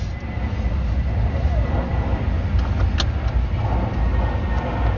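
Car engine idling, a steady low rumble heard from inside the cabin. About three seconds in there is a single sharp click of a seatbelt being buckled in the back seat.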